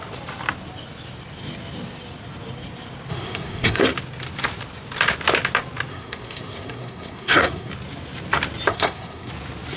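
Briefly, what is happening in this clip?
Hands sifting dry, dusty dirt and cement powder and squeezing soft cement balls until they crumble: irregular gritty crunches and crackles, with quieter gaps between handfuls.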